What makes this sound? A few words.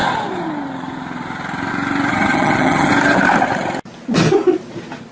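leaf blower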